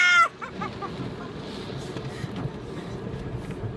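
A woman's high-pitched squeal, held for under a second at the start and falling slightly in pitch. After it, the automatic car wash machinery runs as a steady low rush, heard from inside the car.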